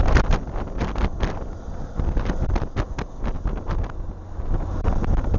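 Wind buffeting over the microphone of a moving BMW K1100LT motorcycle. It comes in loud, uneven gusts and rushes over a low road-and-engine rumble.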